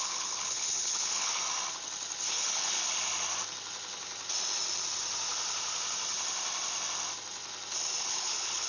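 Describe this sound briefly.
Robert Sorby ProEdge belt sharpener running steadily.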